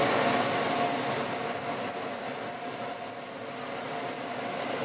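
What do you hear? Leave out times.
Trenitalia Intercity train, its coaches and an E.402 electric locomotive, running past on the rails.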